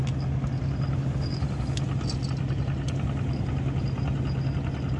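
An engine running steadily at idle, a constant low hum, with a few faint light clicks over it.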